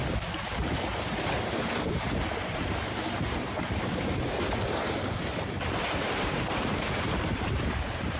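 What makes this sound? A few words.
wind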